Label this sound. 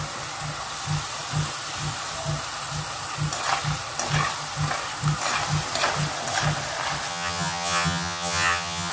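deep frying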